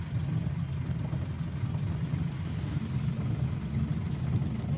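Bus engine running with road noise, heard from inside the passenger cabin: a steady low rumble with a hiss over it.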